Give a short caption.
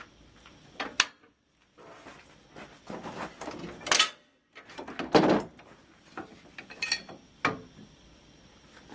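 Steel snowplow blade and frame being shifted and pushed onto the vehicle's plow mount: repeated metal clanks and knocks.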